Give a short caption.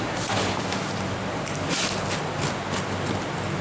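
Rolling pizza cutter slicing through a baked pizza crust on a paper-covered wooden board, with a few short crunches and knocks.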